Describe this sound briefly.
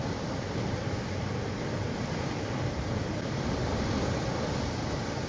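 Sea waves breaking and washing over concrete tetrapod blocks and rocks.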